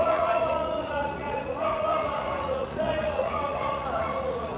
Santiago de Cuba, vendedor ambulante